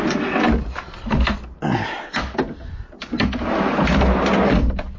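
Plywood drawer on heavy-duty full-extension lock-in/lock-out ball-bearing slides being run in and out: a rolling rumble twice, with sharp clicks and knocks as the slides latch and the wood bumps home. The loudest knock comes near the end.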